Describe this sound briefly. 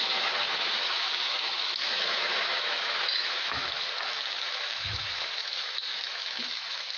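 Sago pearls deep-frying in hot oil in a steel kadhai: a loud, steady sizzle with scattered crackling pops, easing slightly as it goes on. A few light knocks of a metal slotted spoon in the pan.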